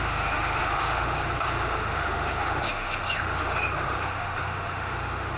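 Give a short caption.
A tractor engine runs steadily while ploughing, growing slightly fainter.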